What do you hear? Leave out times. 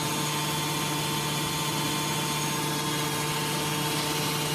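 Hydraulic power unit of a two-ram can baler running.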